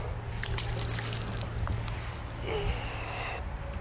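Steady low rumble of wind on the microphone, with a few faint clicks and a brief rustle as a spinning rod and reel are handled.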